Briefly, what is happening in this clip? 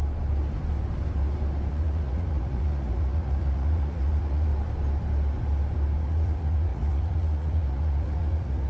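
Car driving through city streets: a steady, deep rumble of engine and road noise.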